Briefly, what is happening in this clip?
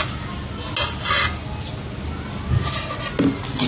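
A metal spoon clinking and scraping against a ceramic plate in a string of short, irregular knocks as the last noodles are gathered up.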